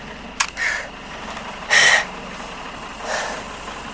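Three gasping breaths, the loudest about two seconds in, with one sharp crack about half a second in.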